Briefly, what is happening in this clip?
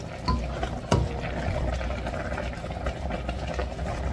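Chicken, chili leaves and broth simmering in a steel wok while a wooden spatula stirs them, with a steady bubbling. A few knocks of the spatula against the pan are heard.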